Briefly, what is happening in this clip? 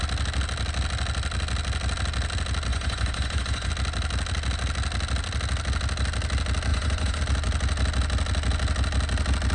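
Ducati 1098S Tricolore's L-twin engine idling steadily through a Termignoni exhaust, with an even pulsing beat that holds the same speed throughout.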